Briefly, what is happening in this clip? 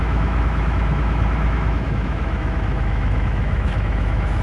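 Case farm tractor's engine idling steadily.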